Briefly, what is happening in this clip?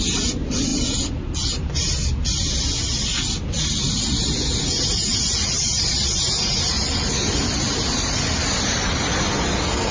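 Aerosol spray adhesive hissing from the can in long, nearly continuous passes.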